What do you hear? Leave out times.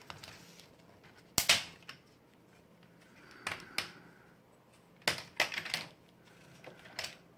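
Plastic screen bezel of an HP laptop being pried off by hand: a series of sharp, irregularly spaced clicks and snaps as it pops loose.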